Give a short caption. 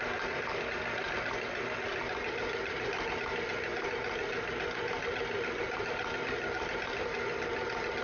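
Electric stand mixer running, its wire whip beating egg whites and sugar in a stainless steel bowl: a steady motor whir with scattered light ticks.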